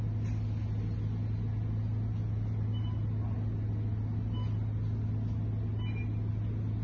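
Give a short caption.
Scania K230UB bus's diesel engine and ZF automatic gearbox heard from inside the cabin while under way, a loud steady drone.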